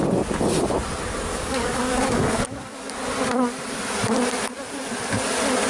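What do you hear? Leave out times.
Honeybees buzzing en masse around a trap-out nuc box packed with bees, with a few passing buzzes that rise and fall in pitch.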